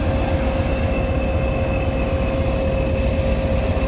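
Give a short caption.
British Rail Class 20 diesel locomotive's English Electric engine running at idle, loud and steady: a deep engine note with a steady mid-pitched hum and a high-pitched whistle held over it.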